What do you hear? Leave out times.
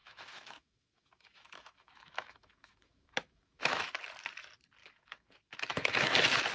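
A plastic snack pouch being handled and torn open: crinkling and tearing in separate bursts with sharp crackles among them.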